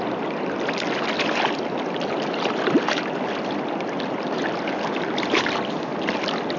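Shallow, rocky river flowing steadily close to the water surface, with a few brief small splashes and ticks from the water and a hooked fish being drawn in.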